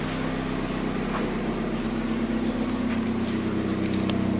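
Kia Rio's four-cylinder, 16-valve petrol engine idling steadily.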